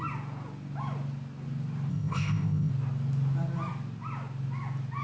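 A dog whining in a string of short, falling, high-pitched cries, about nine of them, over a steady low hum.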